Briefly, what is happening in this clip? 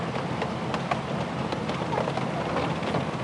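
A 7¼ inch gauge miniature train running, heard from on board: a steady low hum under a constant hiss, with frequent small clicks from the wheels and track.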